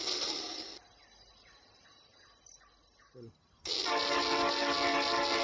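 Battery-powered toy train sets running on plastic track with a fast rhythmic clatter, which cuts out abruptly about a second in. Nearly four seconds in it returns loudly with the toy's steady whistle sound over the rhythmic chugging.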